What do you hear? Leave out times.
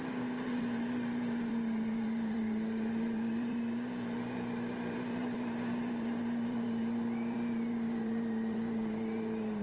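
An off-road 4x4 winching itself up a steep mud slope: one steady mechanical drone holding a nearly constant pitch, dipping slightly now and then.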